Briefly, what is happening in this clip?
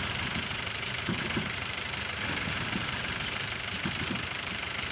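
Farmtrac Champion tractor's diesel engine running steadily while the tractor is bogged in mud with a loaded trailer hitched behind.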